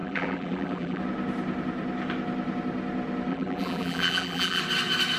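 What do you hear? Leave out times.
JET 18-inch bandsaw (JWBS-18) running with a steady hum.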